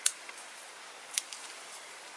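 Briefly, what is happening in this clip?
Small plastic toy parts clicking and tapping as they are handled and fitted together: the pieces of a miniature plastic baby rocking chair. Scattered sharp clicks.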